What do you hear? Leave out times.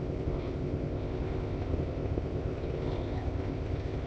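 Kawasaki ER-5 parallel-twin motorcycle engine running at low, steady revs as the bike creeps along in slow traffic, with no big revving.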